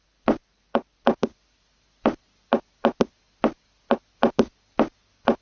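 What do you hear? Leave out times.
Foley footsteps of a dance demonstration: about twenty short, sharp taps on a hard floor in an uneven, stepping rhythm.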